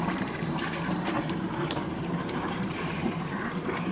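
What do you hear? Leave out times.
Water splashing and sloshing with wind buffeting the microphone.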